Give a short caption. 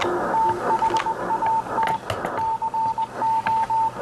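Morse code from an ARRL W1AW code practice transmission heard over a radio: one steady mid-pitched tone keyed on and off into dits and dahs, with a few faint clicks.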